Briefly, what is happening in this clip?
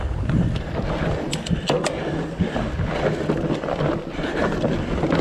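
Mountain bike rolling over a rock garden, its tyres and frame knocking on the rocks under a steady low rumble.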